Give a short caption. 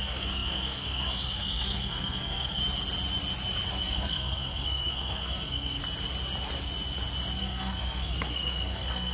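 Steady high-pitched insect whine from the surrounding tropical vegetation.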